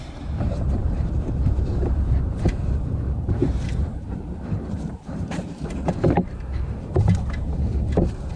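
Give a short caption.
Loud rumbling and scraping with scattered sharp knocks, from a ribbed accessory drive belt being worked by hand over the alternator and crankshaft pulleys close to the microphone.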